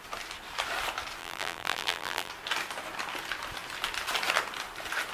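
Old, yellowed newspaper crinkling and rustling in the hands as it is unwrapped from a small glass, with an irregular run of crackles.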